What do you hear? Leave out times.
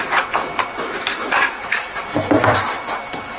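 Small clicks, taps and light knocks of a wallet's packaging being handled: the box lid lifted off and the carbon card clip wallet moved in its tray.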